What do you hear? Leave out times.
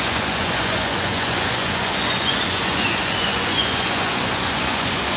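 Fountain jets in an ornamental pool splashing: a steady rush of falling water.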